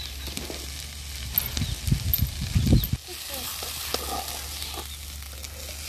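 Potato strips sizzling in hot oil in a kadai, with clicks and scrapes of a long steel spatula stirring them. A run of low thumps comes around the middle.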